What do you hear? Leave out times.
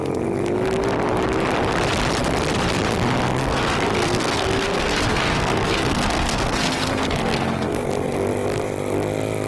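Small four-stroke single-cylinder pit bike engine, heard from the rider's helmet, revving up and backing off again and again through the turns and jumps, with frequent knocks and wind rush on the microphone.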